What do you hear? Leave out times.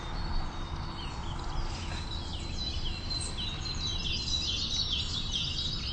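Forest ambience: many birds chirping in quick repeated downward-sweeping calls, with a thin steady high tone behind them, over a low steady rumble.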